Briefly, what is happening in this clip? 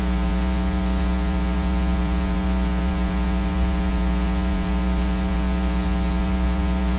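Steady electrical mains hum on the nest camera's audio line: a low buzz with many evenly spaced overtones over a faint hiss, unchanging.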